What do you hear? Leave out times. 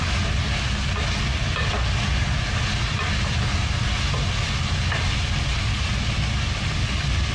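Chicken feet sizzling in a pot while a wooden spoon stirs them.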